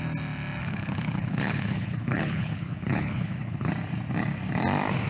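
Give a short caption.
Go-kart with twin Predator 212 single-cylinder four-stroke engines driving past.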